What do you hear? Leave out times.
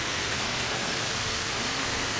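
Steady rain falling on garden plants and grass: an even hiss.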